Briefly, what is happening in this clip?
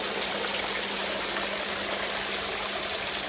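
Water running and trickling steadily while a snail pond is drained and refilled with fresh water, with a steady low hum underneath.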